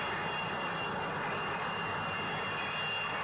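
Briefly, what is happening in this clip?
Indian Navy Chetak helicopter's turboshaft engine running on the ground with the main rotor turning: a loud, steady rush with a high turbine whine over it.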